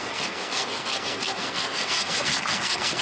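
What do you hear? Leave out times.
A shallow stream rushing over rocks, a steady roar of water that changes in tone now and then.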